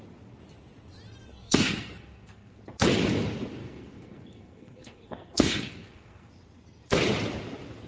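Aerial shells from a Megabanger 'Zombied' consumer firework cake bursting in the sky: four sharp bangs about one to two and a half seconds apart, each trailing off in a rolling echo, with a couple of smaller pops between them.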